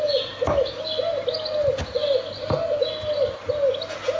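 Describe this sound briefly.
Birds chirping.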